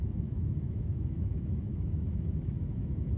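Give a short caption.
Airliner cabin noise on approach to landing: a steady low rumble of the jet engines and rushing air, unchanging throughout.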